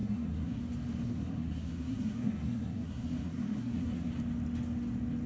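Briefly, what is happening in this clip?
ODB LCT650 truck-loader leaf vacuum running steadily, its engine and fan giving a constant hum as leaves are raked into the suction hose.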